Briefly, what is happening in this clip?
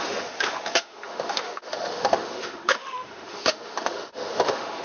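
Skateboard rolling on a concrete ramp and ground, with many sharp clacks of the board and wheels hitting the concrete scattered throughout. Faint voices in the background.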